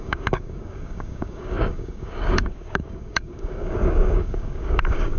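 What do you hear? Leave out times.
Scattered sharp knocks and clicks over a low rumble aboard a small wooden outrigger boat (bangka) as the boatman at the bow poles it through shallow water.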